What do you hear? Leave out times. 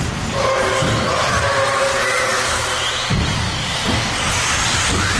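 1/10-scale 4WD electric RC racing buggies running hard: motors whining and rising and falling in pitch as they speed up and slow down, with several sharp knocks of cars landing from jumps or hitting the track boards.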